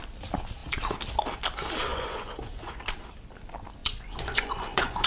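Close-miked chewing of a mouthful of food, with irregular wet mouth clicks and crunches.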